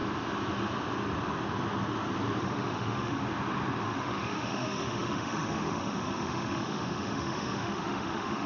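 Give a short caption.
Shin Maywa US-2 amphibian's Rolls-Royce AE2100J turboprops running, with the No. 1 engine being started and spooling up as its six-blade propeller begins to turn, its sound coming into step with the engines already running.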